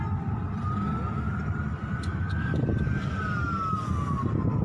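An emergency vehicle siren wailing slowly: its pitch rises to a peak about halfway through and falls again, then starts to climb once more at the end. Under it runs a steady low rumble.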